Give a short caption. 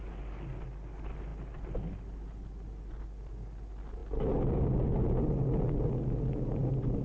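Aircraft engine noise on an old film soundtrack, over a steady low hum.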